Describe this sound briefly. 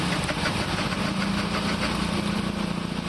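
Heavy rain falling and motor vehicles driving through floodwater on a street, with a steady rush of rain and water.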